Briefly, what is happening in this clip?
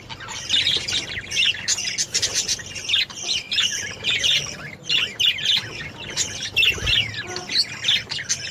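A flock of budgerigars chattering and chirping without a break, many short rapid calls overlapping.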